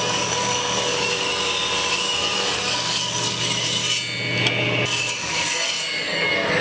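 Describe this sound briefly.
Table saw running and ripping scrap cherry wood into thin strips: the motor's steady whine under the noise of the blade cutting.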